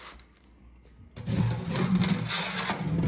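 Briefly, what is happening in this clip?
Rushing, splashing noise like water, in bursts, with a low hum beneath.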